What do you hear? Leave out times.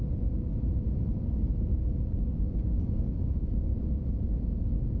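Airliner cabin noise: a steady deep rumble of engines and airflow.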